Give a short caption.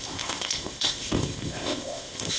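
Irregular sharp clicks and taps of a loom hook and fingers against the plastic pegs of a Rainbow Loom, as rubber bands are picked up and slipped back onto the pins.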